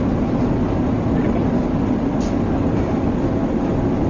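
Steady mechanical hum, with one brief high click about two and a half seconds in.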